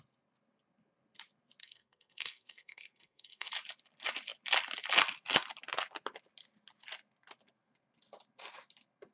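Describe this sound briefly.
Foil wrapper of a Bowman Platinum baseball card pack being torn open and crinkled by hand.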